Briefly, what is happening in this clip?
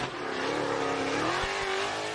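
Drift car engine revving hard, its pitch climbing and falling again and again, over the hiss and squeal of spinning tyres in long slides. There are a few brief drops in the sound along the way.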